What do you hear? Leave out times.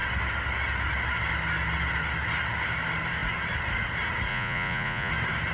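A huge flock of cackling geese calling all at once: a dense, unbroken chorus of high honking and yelping, with a low rumble underneath.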